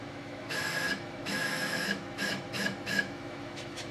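Z-axis stepper motor of a 6090 CNC router whining in short jog moves as the tool is lowered toward the work surface to set Z zero. There are two longer moves, then three quick short ones as it closes in.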